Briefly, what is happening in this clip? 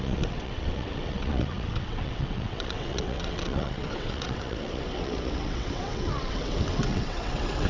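Steady wind and road rumble on a bicycle-mounted action camera while riding through city streets.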